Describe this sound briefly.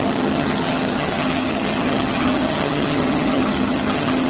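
Air force AgustaWestland AW109 helicopter running on the ground, its turbine engines and rotor giving a steady, unchanging hum and whine at ground idle before takeoff.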